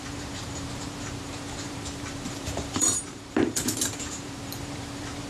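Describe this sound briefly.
Small metal clicks and scrapes of fine tweezers working the meter coupling cord into the grooves of a Kodak Retina IIS's light-meter drum.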